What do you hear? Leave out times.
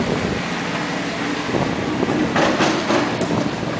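A motor engine running steadily with a hum of several tones, over a loud rushing noise.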